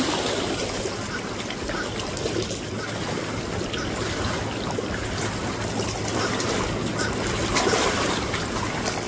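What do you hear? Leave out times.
Small waves lapping steadily at a lagoon shoreline.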